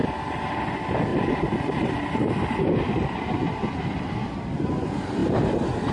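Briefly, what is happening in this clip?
Kobelco SK210LC-10 long-reach excavator working, its diesel engine and hydraulics running steadily with a constant whine. Wind buffets the microphone in uneven gusts over it.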